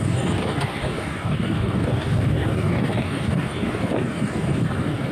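Riding a motorbike along a rough, cracked concrete lane: a loud, uneven low rumble of wind on the microphone mixed with tyre and engine noise, with small knocks from bumps in the road.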